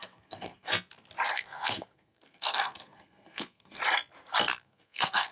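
Small antique tabletop letterpress being worked: an irregular run of short metallic clanks and clicks, a dozen or so, as the roller arm swings over the ink disc and down across the bed.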